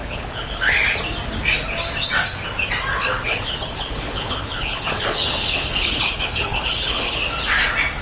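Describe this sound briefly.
Small birds chirping on and off, with many short calls and quick whistled notes over a faint steady background.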